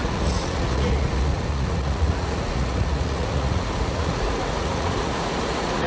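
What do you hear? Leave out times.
Steady city street traffic noise.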